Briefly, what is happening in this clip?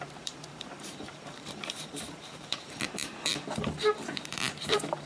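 Nylon zip tie being threaded and pulled tight around plastic split-loom tubing.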